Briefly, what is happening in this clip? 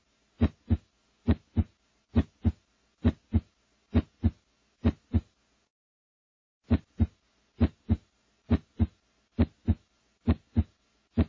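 A slow, steady heartbeat.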